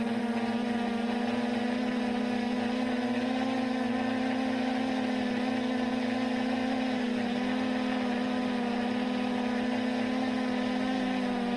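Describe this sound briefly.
Multicopter's electric motors and propellers whining loud and steady, heard close up on the aircraft.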